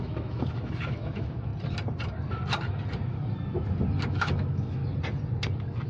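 Irregular metal clicks and clinks from hand tools working at a car's scissor jack and underbody, over a steady low hum; the sharpest clicks come about two and four seconds in.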